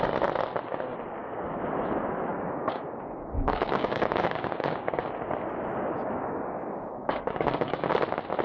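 Fireworks display going off: three volleys of rapid, dense crackling bangs, near the start, about three and a half seconds in and about seven seconds in, over a continuous din of bursts in between.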